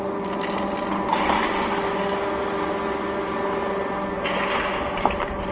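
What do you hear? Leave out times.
Platter ski lift, a 1967 Städeli (WSO) surface tow, running while a skier rides it uphill: a steady mechanical hum with several tones, skis sliding over the snow, and a few short knocks.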